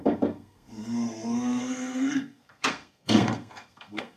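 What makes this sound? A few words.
door knock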